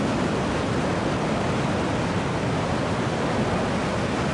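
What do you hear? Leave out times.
Rapids and falls of the Chicoutimi River running high in flood: a loud, steady rush of whitewater.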